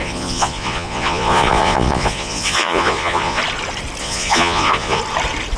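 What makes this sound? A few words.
canoe paddle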